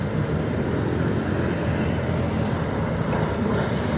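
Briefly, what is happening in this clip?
Street traffic with cars passing, and an old Milan 'Ventotto' tram rumbling along its rails as it draws near.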